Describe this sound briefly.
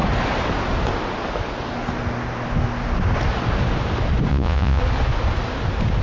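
Wind noise buffeting the handheld camera's microphone outdoors, a loud, steady rushing rumble.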